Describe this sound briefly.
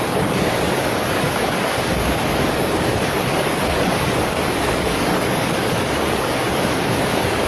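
Shallow stream rushing and splashing over rocks and boulders, a steady, unbroken flow of water.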